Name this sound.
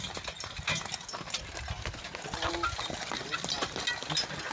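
horse hooves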